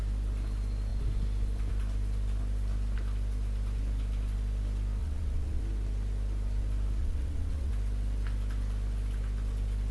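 A steady low hum with a few faint light ticks.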